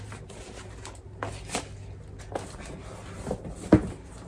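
A new yoga mat being handled and unrolled: scattered soft rustles and taps, with one sharper knock about four seconds in.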